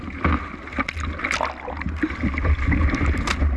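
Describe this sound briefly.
Water rushing and splashing against a surfboard-mounted action camera as the board rides through a wave, with wind buffeting the microphone. The rush dips briefly a couple of times.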